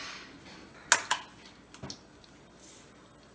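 A few sharp plastic clicks and taps from a spice jar and a ring of plastic measuring spoons as seasoning is measured out, two close together about a second in and one more a second later.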